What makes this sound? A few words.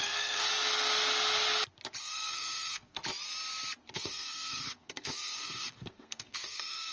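electric drill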